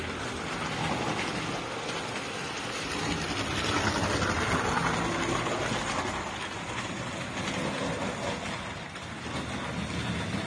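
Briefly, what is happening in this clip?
American Flyer S-gauge model trains running on the layout: a steady whir and rumble from the locomotive motors and wheels on the track, with a low hum, swelling louder a few times as trains pass close by.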